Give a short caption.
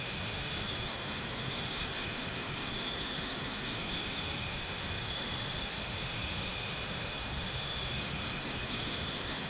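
Chorus of insects calling.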